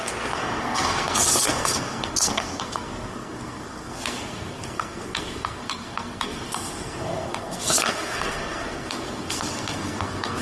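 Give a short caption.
A remote-controlled pencil case's small mechanism working in short goes.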